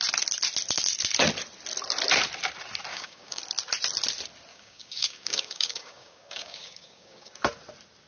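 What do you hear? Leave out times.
Thin dry dead branches being snapped by hand.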